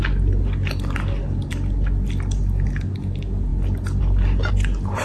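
Close-up chewing and biting of crispy deep-fried duck, bones included: an irregular run of short crunches and clicks.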